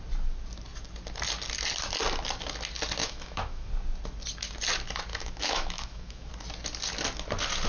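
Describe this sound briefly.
Foil wrappers of 2018 Upper Deck Goodwin Champions trading-card packs crinkling and tearing as they are ripped open by hand, in repeated bursts with sharp clicks.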